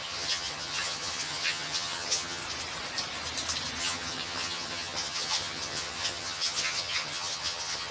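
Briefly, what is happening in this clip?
Steady rain falling onto puddles on a bridge deck, a constant hiss with many distinct close drop splashes ticking through it.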